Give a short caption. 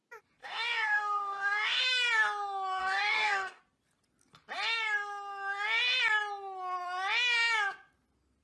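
A domestic cat giving four long, drawn-out meows, each wavering up and down in pitch, with short pauses between them.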